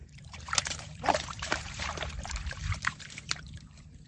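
Hands sloshing and splashing in shallow muddy water in a rice-field channel while groping for fish, with a few short sharp splashes.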